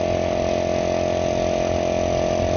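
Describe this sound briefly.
Small oil-lubricated single-cylinder electric air compressor running steadily with a strong hum, just after a replacement part was fitted because it could not build pressure.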